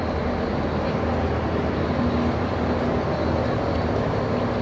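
An engine running steadily: a low, even drone with a steady hum and no changes in pitch.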